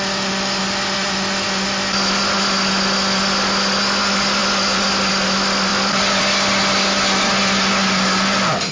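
A 3.5 cc two-stroke nitro glow engine running flat out with a steady, high-pitched note while it drives a belt and worm-gear reduction to lift a 2.5 kg weight. It stops shortly before the end.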